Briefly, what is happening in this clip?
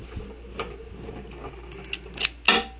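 Small clicks and taps of steel precision screwdriver bits being handled: one pulled from its bit case and pushed into the magnetic bit holder of a mini electric screwdriver. The clicks come in a few separate pairs.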